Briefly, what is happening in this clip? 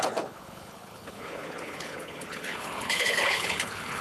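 Street traffic, with motor vehicles passing close by several times.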